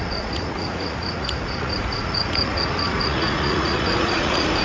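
Insect chirping in a rapid, even, high-pitched pulse over a steady background hiss.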